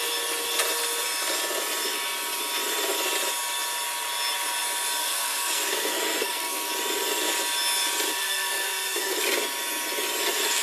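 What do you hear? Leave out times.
Yeedi Vac 2 Pro robot vacuum running on a hardwood floor.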